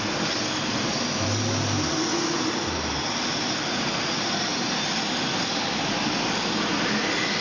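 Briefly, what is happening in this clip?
Radio-controlled rear-wheel-drive drift cars sliding in tandem: a steady hiss of hard tyres skating over the smooth track, with high electric-motor whines that rise and fall as the throttle is worked.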